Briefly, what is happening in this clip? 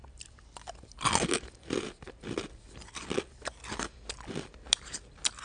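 Crushed refrozen ice being bitten and chewed right at the microphone, a continuous run of sharp, crackly crunches.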